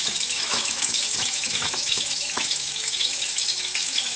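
Steady sizzling hiss of food cooking in a pan on the hob, with a few faint light clicks of a fork working butter and flour together on a china plate.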